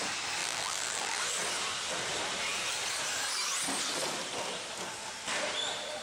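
Radio-controlled electric short-course trucks running on an indoor dirt track: motors whining up and down over a steady hiss of tyres and gravel, with a sudden louder burst about five and a half seconds in.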